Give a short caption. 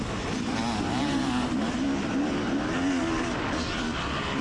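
Yamaha motocross bike engine under load on a dirt track, its pitch rising and falling repeatedly as the throttle is worked and the bike shifts.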